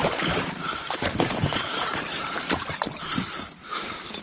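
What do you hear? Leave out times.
Small boat on the river water.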